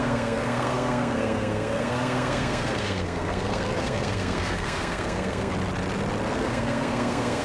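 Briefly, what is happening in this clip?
Racing hovercraft engine running loudly at steady high revs.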